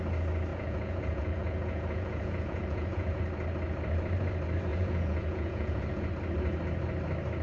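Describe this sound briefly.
Irisbus Citelis 12 city bus engine idling steadily at a standstill, heard from inside the passenger cabin as a steady low hum.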